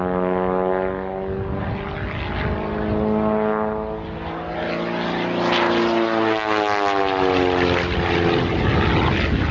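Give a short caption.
Pitts Special aerobatic biplane's piston engine and propeller droning in flight.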